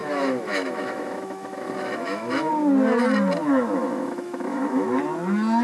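Stepper motors of a small CNC pen plotter whining as its axes move together. Several pitches glide up and down and cross one another as the pen traces curved letter outlines.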